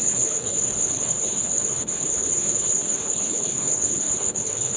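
A steady, unbroken high-pitched shrill drone that holds the same pitch and loudness all the way through.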